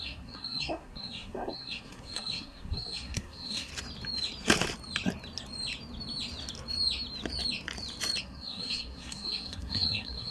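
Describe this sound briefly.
Chukar partridge hen calling from her nest.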